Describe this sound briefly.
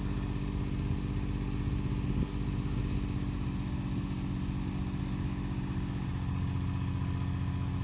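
Mini crawler crane's engine running steadily, powering its hydraulics while it holds a heavy glass pane on a vacuum lifter.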